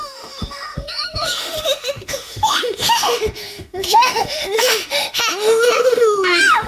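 Young children laughing hard in repeated bursts, with a quick high squeal near the end. A long held note comes before the laughter starts, about a second in.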